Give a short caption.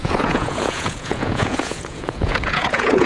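Footsteps crunching and trudging through deep snow.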